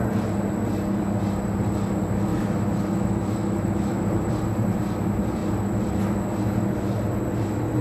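5.0L Ford Coyote V8 with Borla stack injection running steadily on an engine dyno, a low, even engine sound with no change in speed.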